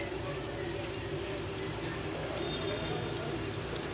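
A cricket chirping in a fast, even, high-pitched pulse, about eight pulses a second, over the faint hiss of a kachori frying gently in oil.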